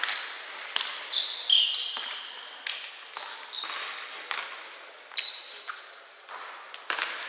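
Basketball game on an indoor court: the ball bouncing in an irregular run of thuds, with short high squeaks of sneakers on the floor, echoing in the hall.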